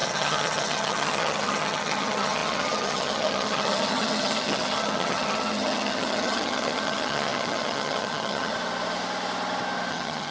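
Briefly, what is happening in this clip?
Diesel engine of a Kenworth cabover truck running at low revs as the heavy-haulage rig reverses slowly past, with a low, steady engine note. The engine pitch steps a little a couple of times.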